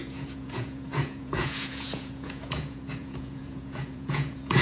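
Metal demount bar of a manual tire changer scraping and knocking against the rim and the ATV tire's rubber bead as it is worked around to pry the bead off. A sharp metal click comes at the start and a cluster of clanks near the end.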